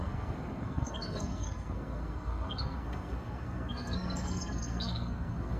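Small caged songbirds twittering in short runs of high, quick chirps: about a second in, once near three seconds, and a longer run from about four to five seconds. A steady low rumble lies under them.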